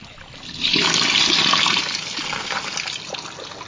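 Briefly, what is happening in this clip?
Tap water running over a whole raw chicken into a stainless steel sink, trickling and splashing as hands rinse and turn the bird.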